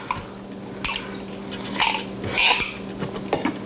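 A utensil scraping and clinking inside a jar as thick, dry tahini is dug out and dropped into a food processor bowl, with a steady low hum underneath.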